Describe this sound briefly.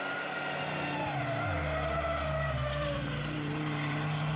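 Mud drag race vehicle engines running hard, their pitch rising and falling.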